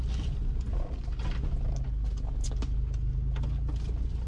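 Off-road 4x4's engine running at steady low revs as it crawls along a rough forest track, with scattered knocks and rattles from the body and suspension over the ruts and branches brushing the vehicle. Heard from inside the cabin.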